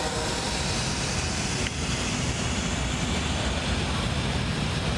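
Freight train passing close by: BNSF diesel locomotives running past, followed by double-stack container well cars, giving a loud, steady rumble of engines and wheels on rail. The horn's last note cuts off right at the start.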